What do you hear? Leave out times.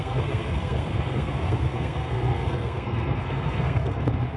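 Wind buffeting the microphone of a camera on a road bike moving at about 30 mph: a loud, steady low rumble and rush.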